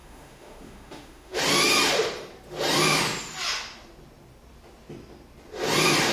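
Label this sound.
power tool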